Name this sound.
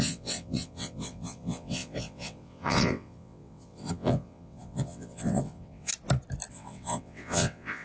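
brush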